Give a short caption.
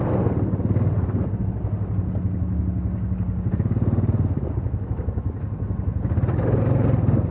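ATV engine running at low speed over rocky ground.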